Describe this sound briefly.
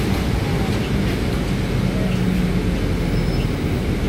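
Interior noise of a city bus: a steady low engine rumble.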